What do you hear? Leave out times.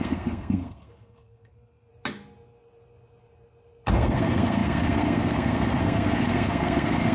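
Bauer K-14 high-pressure piston compressor, belt-driven by an electric motor, running steadily while building pressure.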